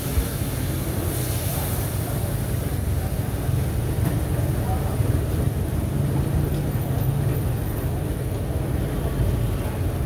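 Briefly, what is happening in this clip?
Oyster-omelette starch batter frying in hot oil on a wide black pan.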